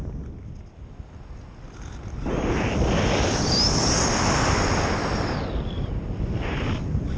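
Airflow rushing over the glider's nose-mounted camera while it is airborne. The rush fades to a low hiss as the nose points at the sky, surges back a little under two and a half seconds in as it dives toward the ground, and a thin whistle rises and falls with the airspeed.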